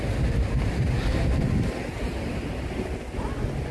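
Low, steady rumble of sea surf, a little louder about a half to one and a half seconds in.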